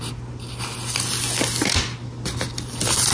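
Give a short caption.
Clear adhesive contact paper being handled and peeled from its backing, with on-and-off crinkling and rustling of the plastic film and a few sharp clicks.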